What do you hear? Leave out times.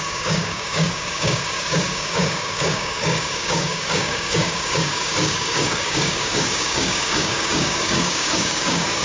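Southern Railway Class S100 USA tank 0-6-0T steam locomotive working its train toward the listener: a steady hiss of steam from open cylinder drain cocks.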